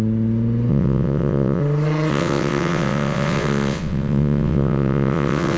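Nissan 350Z's 3.5-litre V6 accelerating hard through the gears, heard from inside the cabin, its pitch climbing steadily. About three and a half seconds in there is a gear change, the engine pulls up again, and then it eases off near the end. It runs through a Tomei Y-pipe and Invidia test pipes that replace the catalytic converters.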